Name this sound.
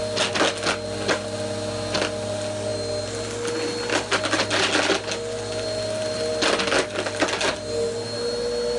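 vacuum cleaner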